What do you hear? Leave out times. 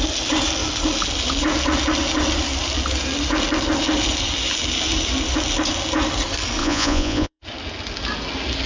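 Kebab skewers, köfte patties and döner slices sizzling over charcoal, their fat dripping onto the hot grill.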